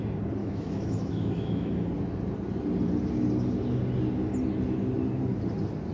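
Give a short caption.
City background noise: a steady hum of distant traffic and engines.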